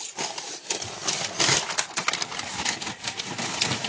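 Rustling and many irregular sharp clicks of movement and handling inside a car cabin as a person climbs into the seat beside the camera.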